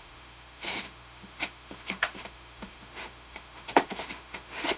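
Scattered light clicks and taps of hand work on a workbench: a thin stick dabbing epoxy from a small cup and small model parts being handled. The sharpest click comes about three and a half seconds in.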